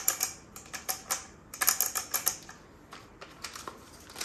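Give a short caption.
Hollow plastic toy robot handled and turned over in the hands: quick runs of light plastic clicks and taps.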